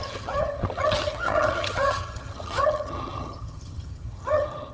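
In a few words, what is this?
dog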